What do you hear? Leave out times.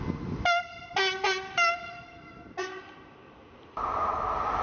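Passing trains sounding many short horn blasts, several in quick succession in places, with the rushing noise of the trains between them. The background changes abruptly several times where separate recordings are cut together.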